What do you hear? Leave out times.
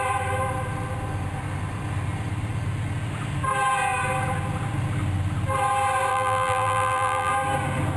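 Freight locomotive air horn sounding three blasts.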